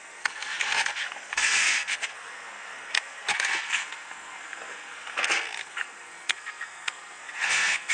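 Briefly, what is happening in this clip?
Toy train rattling and clicking along its track in irregular bursts, with a steady hiss between them.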